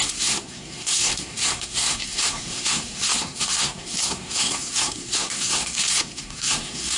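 Kitchen knife slicing scallions on a wooden cutting board: short, crisp cuts, each ending in a tap of the blade on the board, at a steady pace of about three a second.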